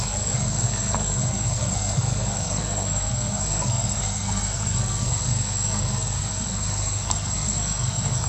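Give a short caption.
Steady outdoor ambience: a constant high-pitched insect drone over a low, steady hum. There are no monkey calls.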